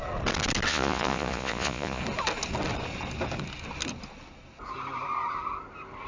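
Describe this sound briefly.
Car crash heard from inside the vehicle.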